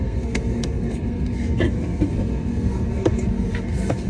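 Steady airliner cabin noise: a constant low engine and air-system rumble with a faint steady tone running through it, and scattered small clicks and taps close by.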